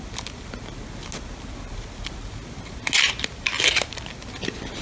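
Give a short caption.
A sealed playing-card tuck box being opened.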